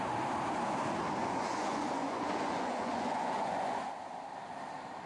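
ScotRail Class 170 Turbostar diesel multiple unit running along the platform, its engines and wheels on the rails loud for about four and a half seconds, then easing off as it draws away.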